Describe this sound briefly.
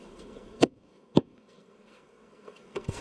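Honeybees buzzing steadily around an open hive, with sharp knocks as a polystyrene nuc feeder is tapped to shake the remaining bees into the hive.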